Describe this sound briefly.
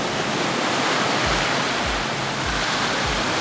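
Steady rushing noise.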